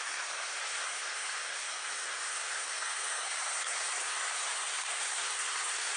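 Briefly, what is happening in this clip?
Model freight train's electric motors whirring and its wheels rolling over the track, growing louder as the train passes close by.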